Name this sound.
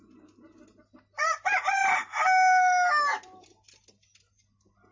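rooster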